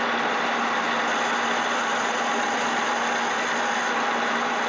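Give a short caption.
Metal lathe running steadily while a tangential tool holder's cutter turns a metal shaft. A constant machine sound with several fixed tones and no sudden changes.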